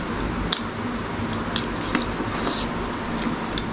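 Close-up mouth sounds of eating: a few short, wet clicks and smacks from chewing, over a steady low background hum.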